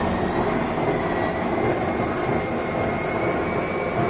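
Metal lathe running, turning a welded soil-auger screw, with a steady mechanical noise and a thin high whine that rises slightly in pitch in the first two seconds.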